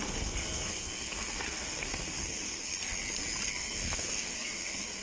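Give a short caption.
Mountain bike ridden fast down a dirt trail: steady rumble of the tyres rolling over the ground, with the bike rattling and knocking over the bumps.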